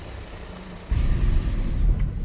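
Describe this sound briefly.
Low rumble of a Tata Tiago hatchback driving slowly, heard inside the cabin.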